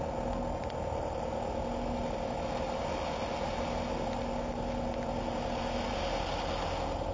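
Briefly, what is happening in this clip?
Skid-steer loader's engine running steadily while it works, with a low rumble and a constant drone.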